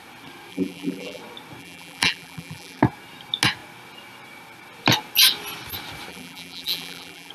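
Scattered sharp clicks of desk handling: four crisp clicks over the first five seconds, followed by a run of softer clicks and taps. A faint rustle comes about a second in.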